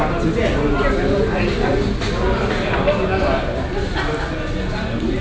羅東鎮老人會, Yilan County - elderly are playing chess
Elderly welfare gathering hall, A group of elderly are playing chess, Sing karaoke, Binaural recordings, Sony PCM D100+ Soundman OKM II